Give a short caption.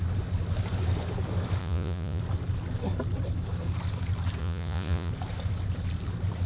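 Seaside ambience: a steady low rumble with a hiss of wind and water.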